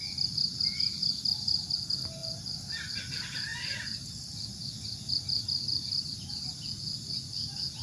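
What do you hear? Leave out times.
Insects chirring steadily in a fast, high, pulsing drone, with bird calls over it.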